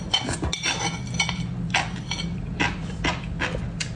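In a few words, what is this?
chewing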